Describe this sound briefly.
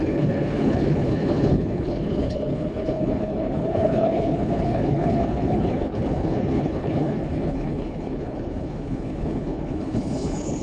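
Stockholm Metro C14 train running, heard from inside the car: a steady rumble of wheels and running gear with scattered clicks of the wheels over the rail.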